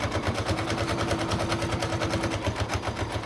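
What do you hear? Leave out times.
Electric sewing machine stitching through layered fabric, running fast with a steady rapid clatter of the needle.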